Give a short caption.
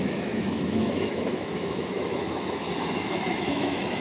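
An electric multiple-unit (EMU) local train passes close by on the adjacent track.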